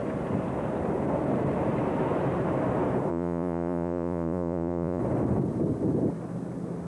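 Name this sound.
car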